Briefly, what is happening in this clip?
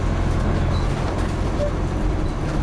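Wright StreetDeck double-decker bus on the move, heard from inside on the upper deck: a steady low diesel engine drone with road and body noise.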